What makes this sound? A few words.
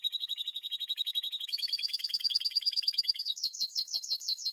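songbird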